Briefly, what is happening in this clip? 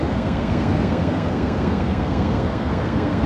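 Ocean surf: a steady rush of waves breaking and washing ashore, with a few louder hissing swells as single waves break.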